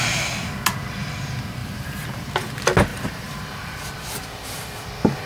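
Tool handling on a wooden cabinet door: a short scrape at the start, then a few sharp clicks and knocks, the loudest about three seconds in, as a plastic drilling jig and a cordless drill are lifted and set down.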